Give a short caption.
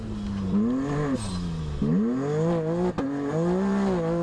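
Can-Am Maverick X3's turbocharged three-cylinder engine revving up and dropping again and again as the UTV is driven hard around a dirt track and slid into turns with the handbrake.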